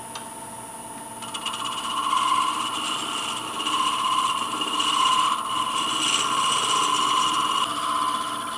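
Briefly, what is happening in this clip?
Turning tool cutting the small wooden knob on a spinning wood lathe.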